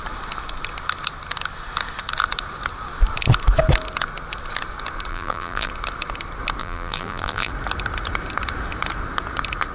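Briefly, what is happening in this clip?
Rough sea and wind, with spray pattering and crackling on the camera.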